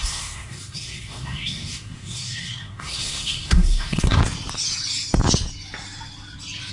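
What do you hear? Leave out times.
Short, high-pitched animal calls repeating again and again.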